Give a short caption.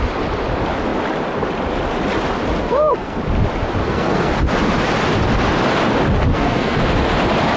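Whitewater rapids rushing around a kayak, with wind buffeting the microphone and a few low knocks.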